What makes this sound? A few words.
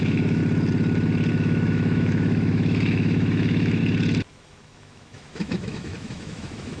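engine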